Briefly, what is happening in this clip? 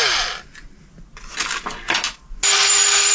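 Small cordless electric screwdriver backing out RC truck shock mounting screws.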